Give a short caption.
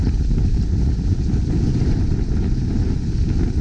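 Steady wind noise buffeting a GoPro HERO5 action camera's microphone during a fast downhill ski run, a deep, even rush with no let-up.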